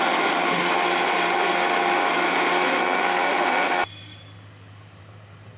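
Electric mixer grinder (mixie) running steadily as it blends watermelon, then stopping abruptly about three and a half seconds in.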